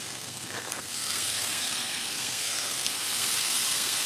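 Water squirted from a squeeze bottle onto a hot Blackstone flat-top griddle, hissing into steam from about a second in, over the steady sizzle of pork frying on the griddle.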